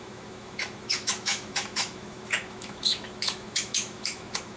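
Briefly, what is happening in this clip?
Pet budgerigar calling.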